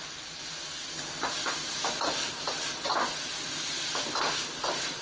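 Chicken and vegetables sizzling in a steel wok over a high wok-burner flame, a steady hiss. A metal ladle scrapes and knocks against the wok about nine times at irregular intervals as the food is stirred and tossed.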